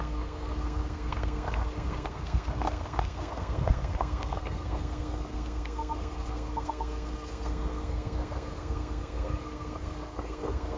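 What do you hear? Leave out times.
Campervan driving slowly on a gravel track: tyres crunching over loose gravel above a low engine rumble.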